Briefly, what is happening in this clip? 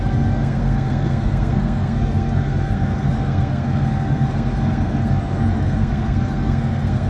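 A steady mechanical hum with a low drone and a faint held tone above it, unchanging throughout.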